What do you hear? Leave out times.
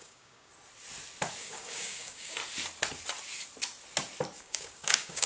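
Irregular scratching, rustling and knocking of a dog's paws and claws on a fabric pad and a plastic wading pool as the mother dog gets up from her puppies and climbs out.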